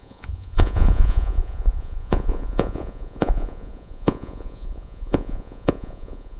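A 10-go (30 cm) shakudama firework shell fires from its mortar with one loud boom about half a second in. It is followed by six sharp cracks, spaced about half a second to a second apart, as the small bursts attached to the shell go off during its climb.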